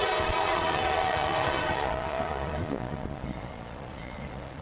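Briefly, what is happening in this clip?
CSX freight diesel locomotive's multi-tone air horn blowing four long blasts for a grade crossing, the last two running almost together, over the rumble of the approaching train.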